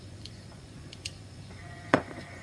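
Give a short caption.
Light clicks and taps of plastic model-kit parts being handled and set down on a cutting mat.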